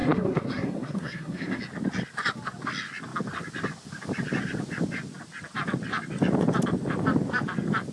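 A flock of domestic ducks quacking and honking, many short calls repeated and overlapping.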